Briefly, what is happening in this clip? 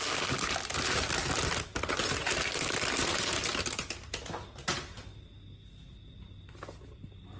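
Clear plastic wrapping crinkling and tearing as hands pull it off a cardboard box.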